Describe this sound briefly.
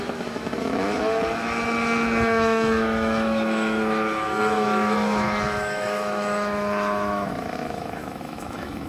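Radio-controlled model airplane's small engine and propeller droning overhead, its pitch shifting as it passes.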